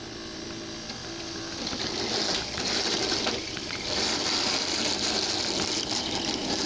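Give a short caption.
A few sharp clicks of model freight cars and couplers being handled.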